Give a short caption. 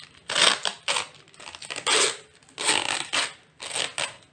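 Plastic seal being torn off a plastic tub of wall putty.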